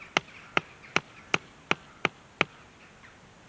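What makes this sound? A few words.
hatchet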